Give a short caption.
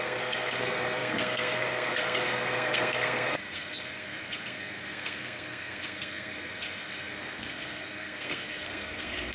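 3D printer running a print in an extreme filament-retraction test: a steady whine of stepper motors over fan noise, with a few sharp clicks.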